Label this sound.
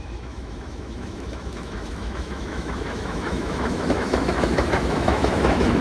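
steam train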